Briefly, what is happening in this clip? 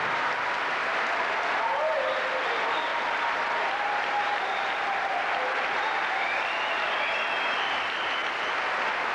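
Audience applauding steadily, with voices calling out over it.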